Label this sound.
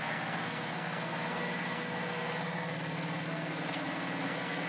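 diesel locomotive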